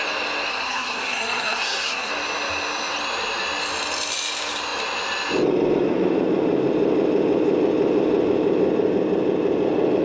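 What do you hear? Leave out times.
High whine of the small electric motors driving 1/14-scale RC construction machines, with a few clicks.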